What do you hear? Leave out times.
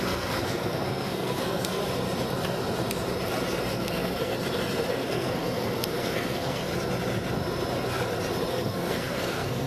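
Steady rumble of a car driving along a road, heard from inside the cabin: tyre and engine noise at an even level throughout.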